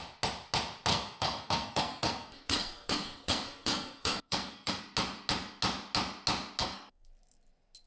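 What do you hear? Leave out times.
Two short bursts of hissing.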